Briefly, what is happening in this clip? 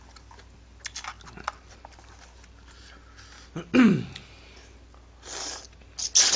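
Close-miked chewing with many small wet mouth clicks.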